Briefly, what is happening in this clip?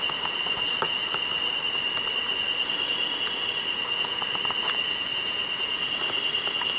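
Night insects calling.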